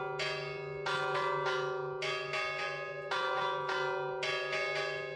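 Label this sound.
church bell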